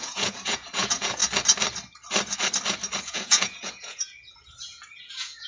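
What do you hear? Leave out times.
Metal hand saw cutting through a water buffalo's horn in quick back-and-forth strokes.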